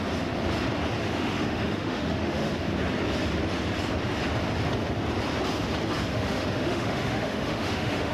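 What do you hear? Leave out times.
Freight train of tank wagons rolling past steadily, the wheels clattering over the rail joints.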